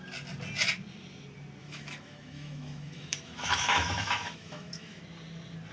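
Small kitchen knife cutting the crusts off slices of white bread against a hard board: scattered scraping strokes and sharp clicks, with a louder, longer scrape about three and a half seconds in.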